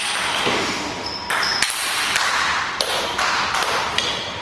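Table tennis ball clicking off bats and table, a few sharp separate knocks over steady background noise.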